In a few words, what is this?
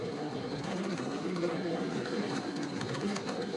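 drill press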